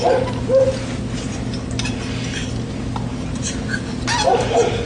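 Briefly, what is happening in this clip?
Metal fork and spoon clinking and scraping against a glass baking dish as spaghetti is twirled, with scattered sharp clicks over a steady low hum.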